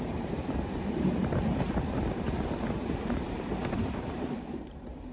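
Sleeper train running along the track, heard from inside the carriage: a steady rumble with faint clicks of the wheels. The sound drops quieter about four seconds in.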